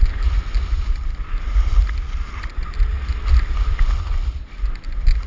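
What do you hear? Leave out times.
Wind buffeting a camera microphone while skiing downhill, a steady, uneven low rumble, with the hiss of skis sliding over packed snow.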